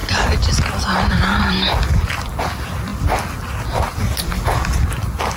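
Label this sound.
footsteps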